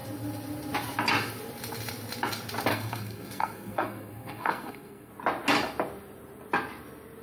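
Plastic spatula scraping and knocking against a nonstick kadai as the cooked potatoes are scooped out. About ten short, irregular knocks and scrapes.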